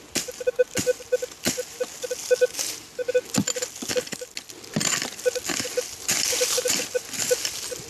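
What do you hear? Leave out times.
Rutus Alter 71 metal detector giving short, irregular low beeps as it passes over a buried metal target, amid many sharp knocks and scrapes of digging in stony forest ground.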